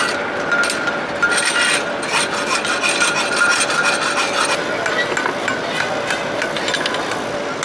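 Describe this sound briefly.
Blacksmiths' hammers striking hot steel on anvils while forging tongs.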